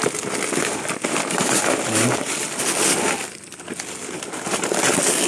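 Black plastic bag wrapping and the plastic cat food sack inside it crinkling and rustling as they are handled and pulled open. The crinkling goes quieter for a moment a little past the middle, then picks up again.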